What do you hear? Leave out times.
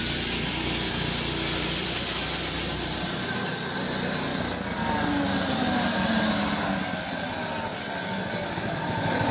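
Gas-engine bandsaw mill running at raised throttle while its blade rips a picket board off a pine cant, a steady engine drone.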